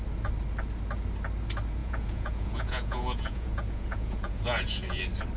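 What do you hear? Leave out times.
Steady low drone of a Scania S500 truck heard from inside the cab while driving.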